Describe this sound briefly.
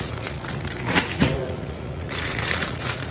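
Plastic snack-chip bags crinkling as they are grabbed and gathered up.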